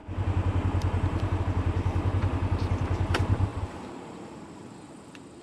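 An engine idling with a fast, even pulse, stopping abruptly about three and a half seconds in; a single sharp click just before it stops.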